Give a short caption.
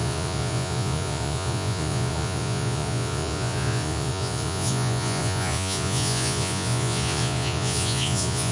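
Water running steadily from a bathroom tap into the sink.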